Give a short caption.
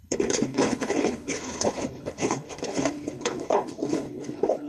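Puppies scuffling on a tiled floor.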